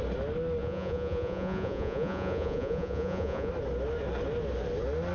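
Two-stroke engine of a mini Superjet jet boat under way through shallow riffles, its pitch wavering up and down again and again, then rising steadily near the end as the revs climb. Rushing water and hull noise run underneath.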